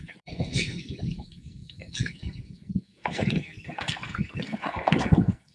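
Water lapping and splashing against a boat's hull in irregular bursts, with brief gaps.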